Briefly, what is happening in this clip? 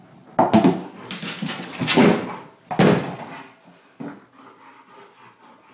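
A dog pushing a large 14-inch Push and Play ball around, the ball bumping and scraping against walls, doors and furniture.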